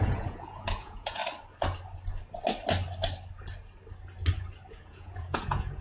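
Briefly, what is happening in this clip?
Scattered light clicks and taps of screws, a screwdriver and small internal parts being handled while a Mac Mini is taken apart. The clicks come one at a time at irregular spacing.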